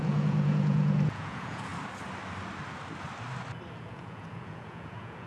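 A car engine running at a steady speed, a low even drone that stops abruptly about a second in; after it, outdoor crowd ambience with voices.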